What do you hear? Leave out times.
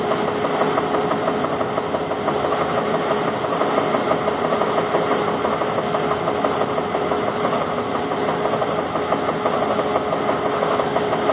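Stationary edge belt sander running steadily, its motor and belt giving a continuous hum with one steady tone, while a board's edge is sanded against the rounded end drum of the belt to shape a curve, adding a rough sanding noise.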